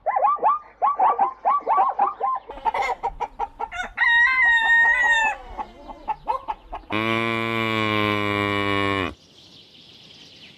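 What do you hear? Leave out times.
A run of different animal calls cut one after another.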